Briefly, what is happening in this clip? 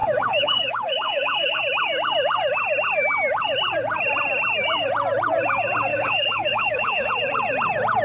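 Handheld megaphone's built-in siren sounding continuously in a fast warbling yelp.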